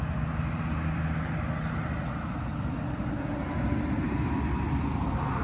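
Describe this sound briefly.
Steady low outdoor rumble with no distinct event, the kind made by wind on the microphone or road traffic.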